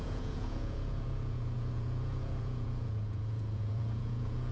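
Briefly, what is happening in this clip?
Polaris Ranger 900 XP side-by-side's 875 cc twin-cylinder engine running steadily under way, heard from inside the cab, a constant low drone with only small changes in pitch.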